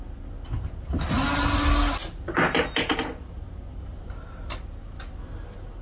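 A cordless screwdriver runs for about a second, driving a screw into wood. It is followed by a quick cluster of loud, sharp knocks and a few faint clicks.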